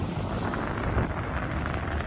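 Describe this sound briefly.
Insects in the seaside trees giving a steady high-pitched drone, broken by gusts of wind buffeting the microphone.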